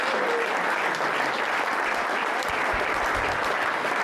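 Concert audience applauding steadily, with a brief falling whistle in the first half-second.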